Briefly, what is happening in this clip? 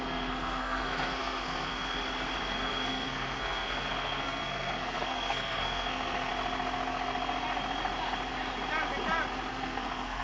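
John Deere 7505 tractor's diesel engine running steadily.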